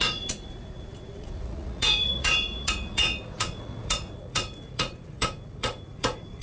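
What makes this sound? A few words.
hammer and anvil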